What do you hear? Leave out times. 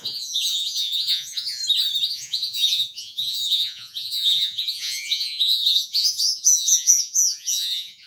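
Canary nestlings cheeping to beg for food: quick runs of rapid, high-pitched peeps, breaking off only briefly.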